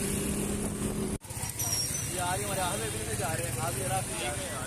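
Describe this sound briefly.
Motorcycle engine running steadily while riding through city traffic, with a continuous hum.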